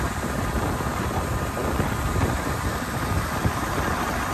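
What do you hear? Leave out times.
Strong wind buffeting the microphone as a steady rumble, over a running diesel engine: the John Deere 4850 tractor's 7.6-litre turbocharged six-cylinder driving the grain cart's unloading auger.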